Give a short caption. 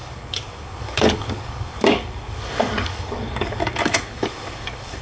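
A few sharp clicks and taps of small parts and test leads being handled on a workbench.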